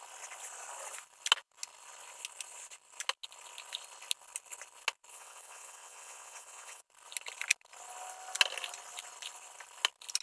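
Small maple and walnut inlay pieces clicking and scraping against each other and the wooden board as they are fitted by hand, as scattered sharp clicks over a steady hiss.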